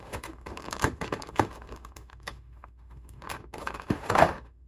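Clear plastic blister tray crinkling and crackling as it is handled, with sharp irregular clicks; the loudest crackle comes a little after four seconds in, then it stops.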